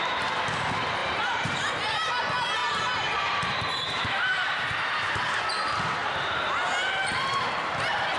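Busy indoor volleyball hall: a steady wash of players' and spectators' voices from many courts, with athletic shoes squeaking on the hardwood floor and volleyballs being struck and bouncing.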